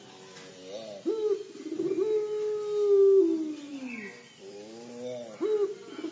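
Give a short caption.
Puter pelung, a long-voiced domestic ringneck (Barbary) dove, giving its drawn-out 'crying' coo.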